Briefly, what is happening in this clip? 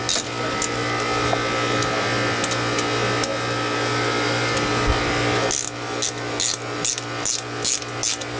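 Ratchet wrench clicking in quick, even runs of strokes as the bolts on a Caterpillar C18's seawater pump cover are tightened down.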